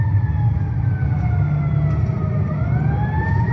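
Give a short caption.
A siren sounding.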